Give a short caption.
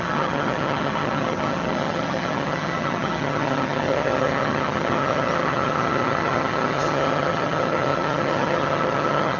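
Poreba TR135 engine lathe running under power: a steady mechanical hum from the machine with a high whine.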